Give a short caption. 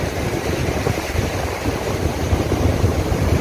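Wind buffeting the microphone over the wash of small surf breaking on a sandy beach.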